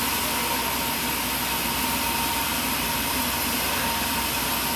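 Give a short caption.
Large band sawmill running steadily while ripping a timber board lengthwise, a constant whine over a steady drone.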